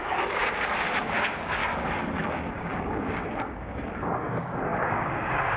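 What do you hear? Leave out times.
Military fighter jet flying low past, its jet engines giving a loud, steady rushing noise throughout.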